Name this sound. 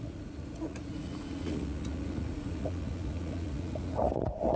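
car engine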